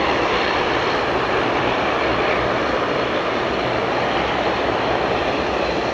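Airbus A321-211's CFM56-5B turbofan engines on final approach with landing gear down, a steady jet engine noise.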